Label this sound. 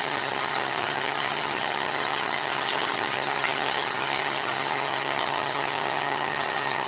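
aquarium pump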